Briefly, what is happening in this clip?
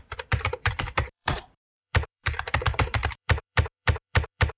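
Keyboard typing.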